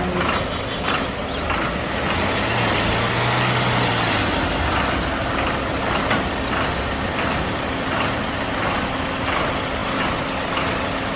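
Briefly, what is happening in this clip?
Heavy bus diesel engine pulling slowly round a tight hairpin bend.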